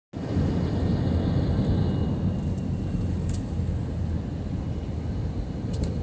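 Steady low road rumble of a car driving at highway speed, heard from inside the cabin: tyre and engine noise, cutting in a split second after a brief silence.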